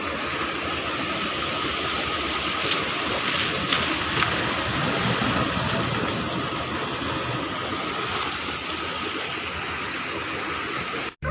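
Steady rush of floodwater running out of an overflowing pond: a constant, even noise that cuts off suddenly near the end.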